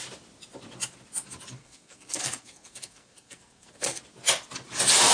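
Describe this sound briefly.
Hands handling knitted fabric and stitches on a knitting machine's needle bed.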